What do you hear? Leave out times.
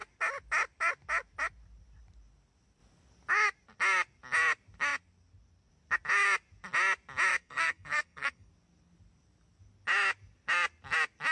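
Hand-blown Reyoka duck call sounding strings of rapid quacks, runs of a few to over a dozen notes with short pauses between.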